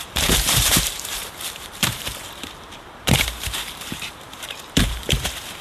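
Wood being chopped: about five sharp strikes at an uneven pace, a couple of them followed quickly by a second blow.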